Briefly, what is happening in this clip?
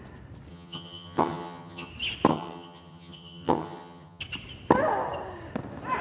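Tennis rally.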